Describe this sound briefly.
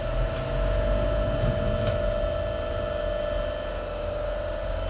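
A small rotary tool running steadily with an even whine, buffing the inner liner of a truck tyre around a nail puncture to prepare it for a patch.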